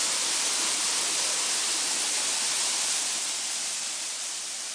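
Waterfall: falling water making a steady rushing hiss that fades out over the last couple of seconds.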